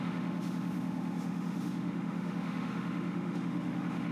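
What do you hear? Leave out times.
Car engine with a loud exhaust idling steadily, its note pulsing fast and evenly.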